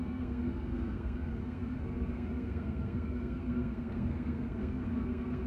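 BNSF freight train rolling past: a steady low rumble with a constant hum.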